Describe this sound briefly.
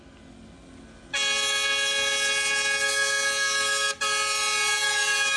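Horns honking in short blasts over road noise from inside a moving car.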